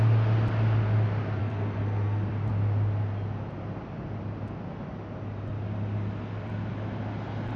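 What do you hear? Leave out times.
Urban street traffic.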